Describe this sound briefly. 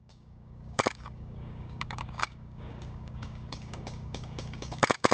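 Gas blowback airsoft pistol, a KWA M93R, firing short rapid bursts of two or three sharp shots with pauses between.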